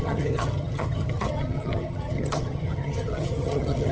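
Cleaver chopping through fresh tuna flesh onto a thick wooden chopping block: four sharp chops, three about half a second apart, then one more about a second later.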